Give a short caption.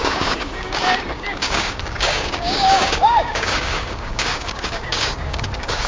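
Outdoor football-match sound.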